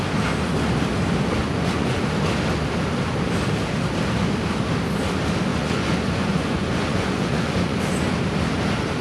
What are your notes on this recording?
freight train passing. then deep forest ambience that somehow escaped being overwhelmed by urban sounds of the industrial district of Poznan.